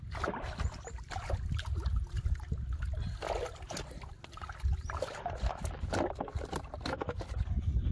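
Shallow water splashing and trickling in irregular bursts as plastic-bottle fish traps are handled, with a caught fish thrashing at the surface, over a low rumble.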